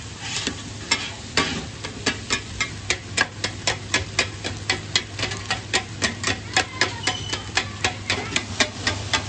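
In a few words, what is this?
kitchen utensil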